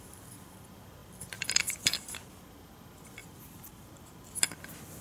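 Light clicks and clatters of a painted wooden toy train engine being handled and turned over in the hand: a quick run of small knocks about one and a half seconds in, then single sharp clicks near the end, the last one the loudest.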